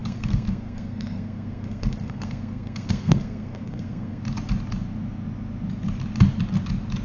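Scattered keystrokes and mouse clicks from a computer keyboard and mouse, irregular and faint, over a steady low hum.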